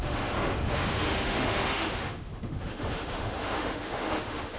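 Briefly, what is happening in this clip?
Wind rumbling steadily on the camera microphone while a snowboard's edge scrapes and hisses across packed snow in several carved turns.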